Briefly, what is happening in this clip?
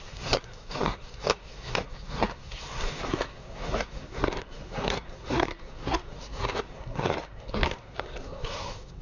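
Refrozen shaved ice being bitten and chewed.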